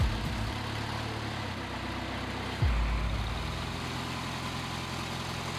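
The Avid Flyer light aircraft's engine running steadily under a broad hiss, with a brief low thump about two and a half seconds in.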